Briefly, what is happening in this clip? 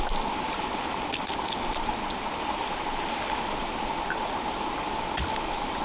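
Wet squishing and dripping sounds.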